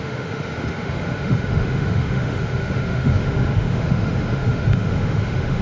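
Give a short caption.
Cabin noise of a 2011 Chevy Cruze on the move: road and tyre noise with its turbocharged Ecotec four-cylinder engine running. It grows steadily louder throughout.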